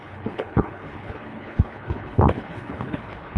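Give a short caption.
A scatter of sharp taps on a phone's touchscreen, picked up by the phone's own microphone, about six in all.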